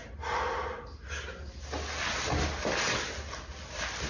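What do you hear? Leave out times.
A man breathing hard in repeated breaths while setting up and lifting a heavy sandbag.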